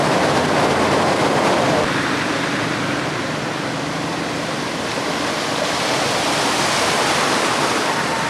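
Vehicles driving through flood water: a steady rush and splash of water pushed up by tyres. It is loudest in the first two seconds as an SUV ploughs through deep water, then drops suddenly to a quieter wash of splashing as cars and motorcycles ride through shallower water.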